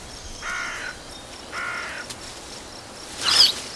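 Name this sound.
animal call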